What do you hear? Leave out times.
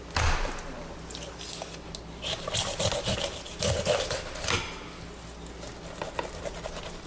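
Knife filleting a tautog on a wooden cutting board: irregular crackling and scraping strokes as the blade cuts along the backbone and over the ribs.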